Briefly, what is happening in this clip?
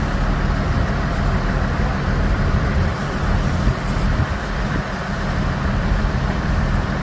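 Large crawler crane's diesel engine running steadily with a low rumble as it holds a steel footbridge span on its hook.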